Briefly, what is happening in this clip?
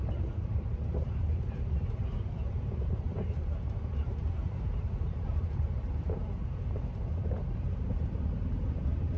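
Steady low rumble of engine and road noise from a vehicle driving along a highway.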